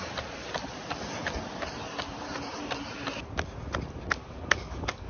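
Running footsteps of a jogger at an easy cool-down pace, about three footfalls a second, over a steady low outdoor noise.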